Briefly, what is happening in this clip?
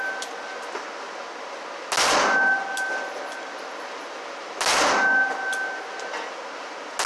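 FN Five-seven pistol firing 5.7×28mm rounds in an indoor range booth.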